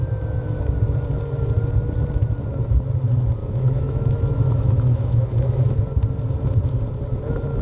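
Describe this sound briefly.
Onewheel electric hub motor whining as the board rolls along pavement, its pitch dipping and rising with speed and sitting highest in the later part. Underneath runs a steady low rumble of tyre on asphalt and wind on the microphone.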